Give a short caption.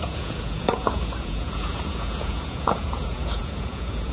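A tennis ball struck with a racket and rebounding off a practice backboard on a wet court.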